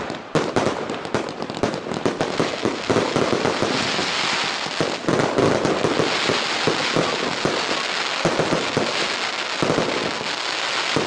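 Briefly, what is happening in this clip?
Fireworks going off in a dense, unbroken barrage: many sharp bangs in quick succession over a steady crackle from bursting gold crackling stars.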